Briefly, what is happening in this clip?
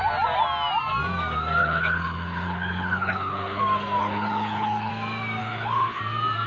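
Several fire-brigade emergency sirens sounding at once, their wails rising and falling slowly and overlapping.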